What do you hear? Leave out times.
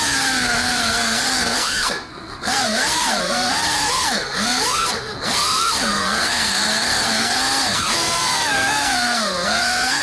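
FPV racing quadcopter's motors and propellers whining loudly, the pitch constantly rising and falling as the throttle is worked.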